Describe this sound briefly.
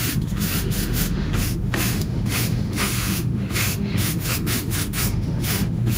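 Oval paintbrush scrubbing thick white chalk paint onto a cutout pumpkin.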